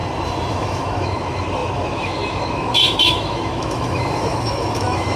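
Two short, sharp plastic clicks about three seconds in, as the plastic housing of a Canon LBP 6030 laser printer is shifted. They sound over a steady background rumble.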